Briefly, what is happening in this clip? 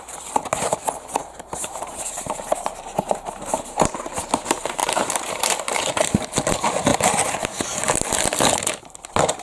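Clear plastic bag crinkling and rustling as a small diecast airplane model is handled and unwrapped from it, with many sharp clicks and taps from the packaging and a cardboard box being opened.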